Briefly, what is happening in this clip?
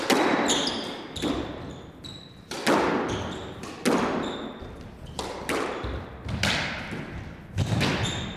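A squash rally. The ball gives a few softer, evenly spaced knocks.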